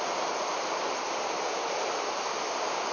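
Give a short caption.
Steady rush of water running and falling down a rock face, with a couple of brief faint clicks.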